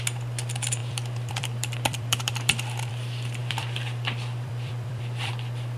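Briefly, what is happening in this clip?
Typing on a computer keyboard: irregular clusters of keystrokes with short pauses between them, over a steady low hum.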